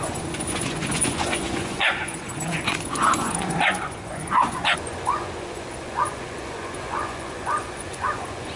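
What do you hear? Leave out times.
Several dogs barking and yipping in play.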